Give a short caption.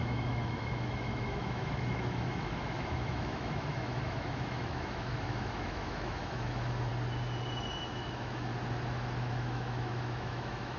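SMRT Kawasaki-Sifang C751B metro train pulling into an underground station and standing at the platform, with a steady low hum.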